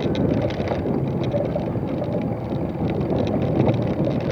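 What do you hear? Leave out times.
A cyclocross bike being ridden over a rough course, with a steady rumble and rattle from the tyres and drivetrain.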